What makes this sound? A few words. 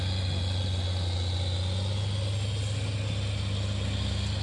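tractor engine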